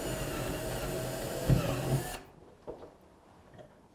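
Cordless drill running steadily as it drills a pilot hole for the door handle through masking tape into the laminate cupboard door. It stops a little over halfway through.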